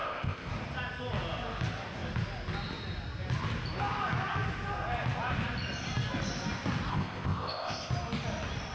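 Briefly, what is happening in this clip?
Volleyballs being struck and bouncing on a hardwood gym floor, a quick string of sharp impacts scattered through, under indistinct players' voices in a large hall.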